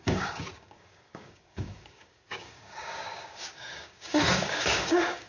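Hands fumbling along a wooden sideboard with scattered light knocks and scrapes. Near the end an object is knocked off and lands with two loud knocks.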